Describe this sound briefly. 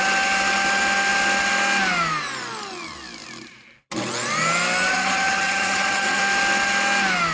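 Electric countertop blender motor switched on and off over and over.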